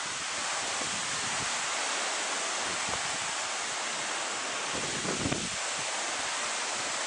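Steady rushing hiss of water and wind, with wind buffeting the microphone in low gusts about five seconds in.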